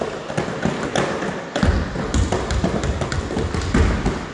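Irregular taps and slaps of hands on basketballs as several players pass the balls around their legs, with low thuds on a wooden floor from about two seconds in.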